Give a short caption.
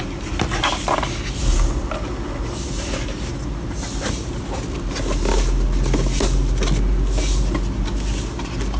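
Rigid cardboard gift box and its printed paper sleeve being handled: card and foam rubbing and sliding.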